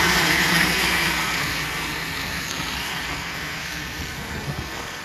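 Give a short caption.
Pack of two-stroke racing kart engines running hard through a corner, the engine noise fading as the field moves away.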